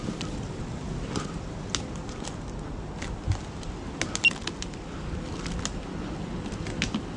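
Footsteps through woodland undergrowth, dry twigs and dead stems snapping and crackling underfoot in irregular small clicks.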